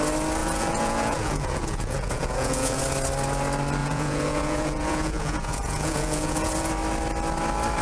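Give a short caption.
Porsche 911 RS rally car's air-cooled flat-six engine at full effort, heard from inside the cockpit. Its pitch climbs under acceleration and falls back at each gear change, over and over, over steady road and wind noise.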